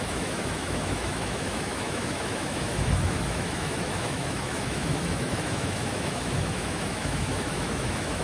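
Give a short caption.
Heavy rain falling steadily, a dense even hiss.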